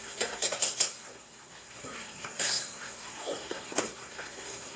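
Plastic measuring cups and a plastic flour canister clattering and knocking: a quick run of sharp clicks about half a second in, a short scrape a little past the middle, then a single knock as a cup goes into the canister for a scoop of flour.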